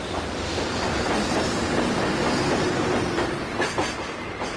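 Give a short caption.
Electric freight train approaching and passing at speed.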